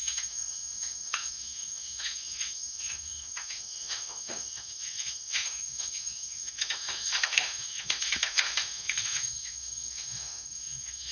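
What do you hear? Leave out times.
Steady high chirring of insects.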